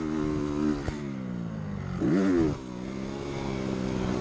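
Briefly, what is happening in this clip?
Honda CRF250R dirt bike's four-stroke single-cylinder engine, ridden hard: it revs up and down over and over as the bike accelerates and slows. Several times the throttle is cut off suddenly for a moment before it picks up again.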